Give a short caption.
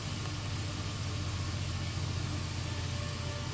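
Steady low mechanical hum with a faint hiss.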